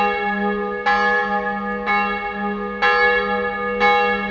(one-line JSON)
{"title": "Favoriten, Wien, Österreich - noon chime", "date": "2013-03-27 12:00:00", "description": "chimes at noon, ambience noise, dogs, birds, traffic. recorded in 6th floor, recorder pointing to the church. - recorded with a zoom Q3", "latitude": "48.18", "longitude": "16.38", "altitude": "209", "timezone": "Europe/Vienna"}